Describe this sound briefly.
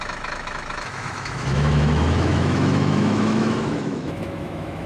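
Truck engine sounds.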